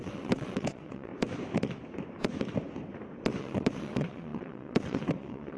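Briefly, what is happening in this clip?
Hallmark 'Boy or Girl (Pink)' 36-shot firework barrage cake firing. It opens with one very loud bang.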